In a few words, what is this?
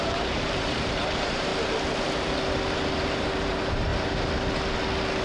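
vehicle engine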